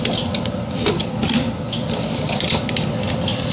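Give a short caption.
Lego bricks and Technic parts being handled and pressed together: scattered small plastic clicks and rattles, a few of them louder, over a faint steady hum.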